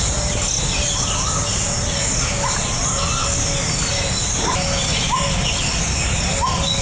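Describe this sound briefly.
Woodland ambience.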